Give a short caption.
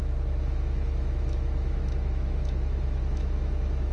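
Tadano 180G-5 crane's engine running steadily, heard from inside the operator's cab: a loud, even low drone with a steady hum on top.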